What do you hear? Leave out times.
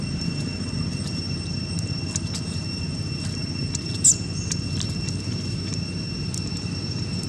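Insects droning in two steady high tones.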